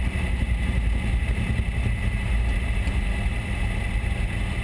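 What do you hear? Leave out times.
Pulling truck's engine running close up, first a deep rumble at low revs.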